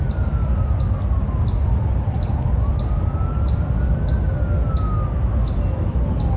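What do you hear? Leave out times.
Ambulance siren in a slow wail.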